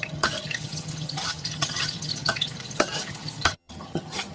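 Chopped garlic sizzling in hot soybean oil in a metal wok, with a metal spatula scraping and clicking against the pan as it is stirred. The sound drops out for an instant a little before the end.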